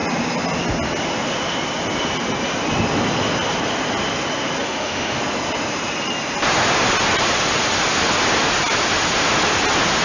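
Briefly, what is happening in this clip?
Jet engines running on an aircraft carrier's flight deck: a steady rushing hiss with a faint turbine whine that rises and falls.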